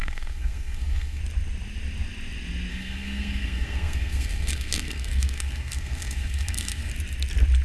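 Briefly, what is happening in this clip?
Lifted Chevrolet Avalanche driving through deep snow: a heavy low rumble with wind buffeting the side-mounted camera.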